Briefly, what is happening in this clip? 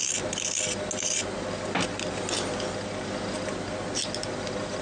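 A thin metal rod scratching and clicking against a metal cigarette lighter as cotton wadding is packed into its fuel chamber.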